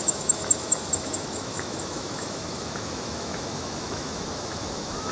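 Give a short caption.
Outdoor mangrove ambience.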